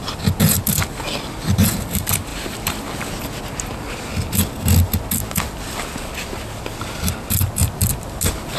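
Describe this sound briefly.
A knife blade shaving down a split stick of dry wood into curls for fire-lighting, heard as a series of short scraping strokes with soft knocks, coming in irregular clusters.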